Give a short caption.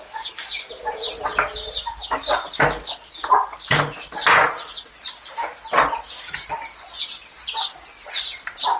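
Poultry clucking in short repeated calls, with scattered clicks and rustles in between.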